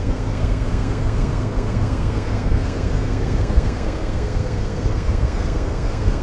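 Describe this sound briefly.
Wind rushing over the microphone of a moving motorcycle, with the engine's steady drone underneath.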